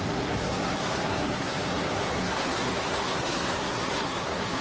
Meggenhorn, Schweiz - Anlegen eines Raddampfers
Eine organische Mischung von verschiedensten Geräuschen, die sich gegenseitig ergänzen. Motorboot, Militärflieger, Schiffshorn, Wasserwellen. Und durch alles fährt ungestört der Raddampfer seine Strecken ab.
Juni 2001